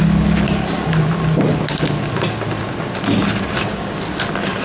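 A plastic card being worked along the seam between a Samsung Galaxy J3 (2016) screen and its frame to pry the display off: faint scraping with scattered small clicks, one sharper click about two seconds in.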